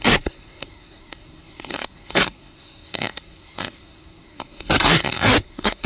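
Irregular bursts of static crackle from the analog 5.8 GHz FPV video link's empty audio channel, with no microphone on the plane; the noise flares as the signal breaks up. Near silence lies between the bursts, and they cluster densest about five seconds in.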